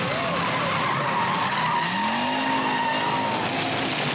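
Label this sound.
race car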